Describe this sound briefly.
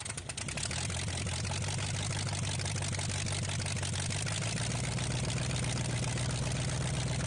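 Chrysler 318 V8 with homemade headers on a cold start.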